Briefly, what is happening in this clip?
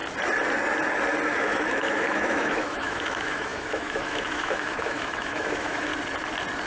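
Bicycle rolling along a gravel forest path: steady tyre and drivetrain noise with occasional sharp rattles over bumps.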